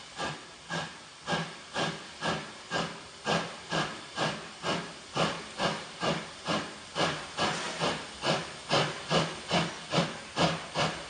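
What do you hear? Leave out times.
Steam locomotive working hard as it pulls away and approaches.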